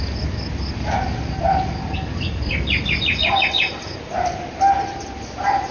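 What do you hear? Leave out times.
Birds chirping faintly.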